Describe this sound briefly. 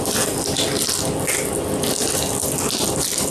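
A hand kneading wet, freshly watered almond-flour biscuit dough in a bowl.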